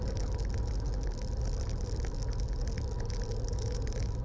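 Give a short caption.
Steady rumble of wind and road noise recorded on the move during a ride, unbroken throughout, with small rattling clicks and a faint steady tone.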